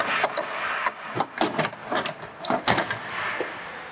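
Aluminium folding entry step of a travel trailer being pulled out and unfolded: a quick series of metal clacks and rattles that thins out near the end.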